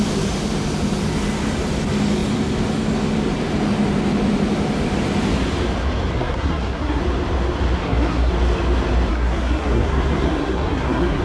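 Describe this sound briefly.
Freight train rolling past.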